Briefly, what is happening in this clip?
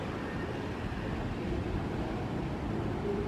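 Distant aircraft engines running as a plane moves on the airfield, heard as a steady rumble with irregular low buffeting.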